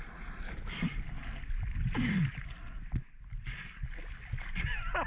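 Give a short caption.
Choppy seawater splashing, gurgling and sloshing over a camera held at the sea surface, in irregular surges.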